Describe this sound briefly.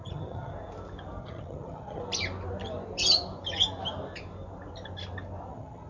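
Budgerigar chirping: about six short, sharp high calls in irregular bursts.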